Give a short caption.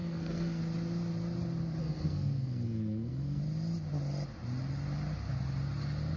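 Four-wheel-drive's engine running hard as it drives through a shallow river ford, with water spray hissing.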